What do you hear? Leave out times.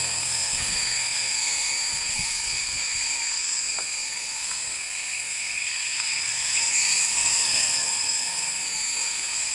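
Syma S033G RC coaxial helicopter's small electric rotor motors whining high-pitched in flight.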